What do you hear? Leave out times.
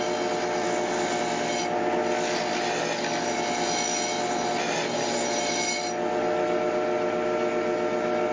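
Kmart bench grinder running steadily, with a rusty steel bayonet pressed against its spinning wheel. A rough grinding hiss rises whenever the steel bears on the wheel and eases when it lifts off, which happens several times as the rust is worked off.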